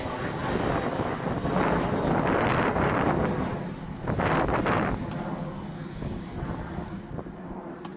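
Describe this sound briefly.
A fixed-wing aircraft passing overhead, its engine noise swelling and fading with a thin whine that falls slowly in pitch. Wind buffets the microphone throughout, in irregular gusts.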